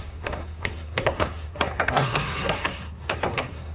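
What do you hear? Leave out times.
Irregular metal clicks and ticks from a rear main seal installer tool being turned by hand on a VW 1600 engine case, drawing the crankshaft seal in, over a steady low hum.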